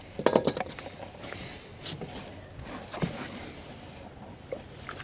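Handling noises as a small fish is unhooked with pliers: a burst of knocks and rattles about half a second in, then a few lighter clicks and taps.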